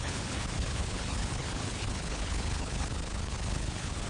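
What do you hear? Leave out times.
Steady, loud hiss of static from a software-defined radio receiver's audio output as it is tuned across roughly 33 to 41 MHz. The uploader takes this for man-made interference noise present on all bands.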